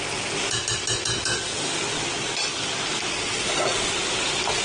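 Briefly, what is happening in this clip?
Champignon mushrooms frying in oil in a pan: a steady sizzle with frequent short crackles and clicks.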